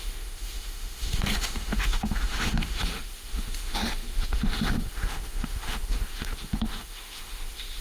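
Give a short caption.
Footsteps on cobblestones.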